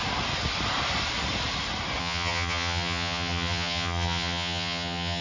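Bulleid Battle of Britain class steam locomotive pulling away with a steady hiss of steam, over the low rumble of its coaches rolling past on the track.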